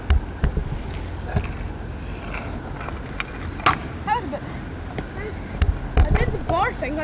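Stunt scooter clacking on asphalt: sharp single impacts of the deck and wheels hitting the ground. The loudest comes about three and a half seconds in as the rider comes down from a trick, with two more close together about two seconds later.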